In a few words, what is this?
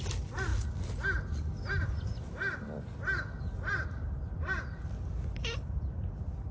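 cat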